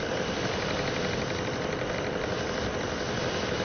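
Steady low background hiss with a faint even hum, with no distinct events: room tone picked up by a webcam microphone during a video call.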